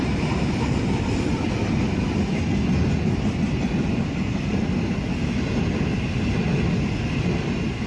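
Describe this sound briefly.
Grain train led by a GrainCorp 48 class diesel locomotive passing close by, its long rake of hopper wagons rolling past with a steady sound of wheels on rails.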